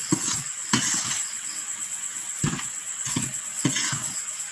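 Metal spoon stirring a dry flour and cornstarch mix in a stainless steel bowl, clinking against the bowl about seven times at irregular intervals.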